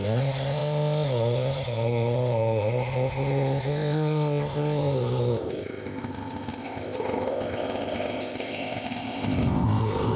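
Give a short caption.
Two-stroke Stihl chainsaw running at high revs while cutting through a coconut palm trunk. The engine note dips and recovers several times as the chain loads up in the wood.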